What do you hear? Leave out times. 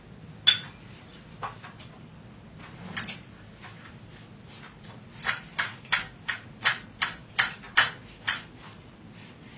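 Tableware clinking.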